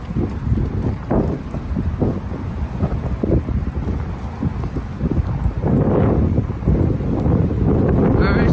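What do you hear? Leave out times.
Steady rushing of water falling into the 9/11 Memorial reflecting pool, with wind buffeting the microphone.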